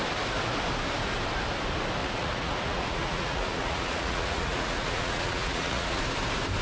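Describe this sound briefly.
Water spilling over the edge of a fountain pool.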